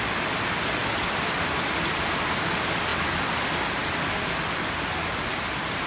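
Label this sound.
rain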